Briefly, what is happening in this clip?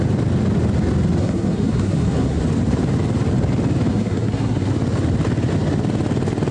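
Motor scooter engine running steadily under way in traffic, heard from on board with road and wind noise.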